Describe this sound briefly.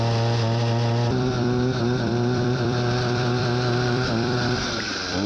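Gas-powered ice auger's two-stroke engine running.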